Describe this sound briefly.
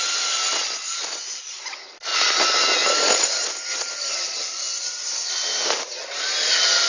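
A handheld electric cutter with a small circular blade runs and cuts grooves into a wooden board. It makes a wavering whine over a hissing rasp of the blade in the wood, and drops away briefly several times.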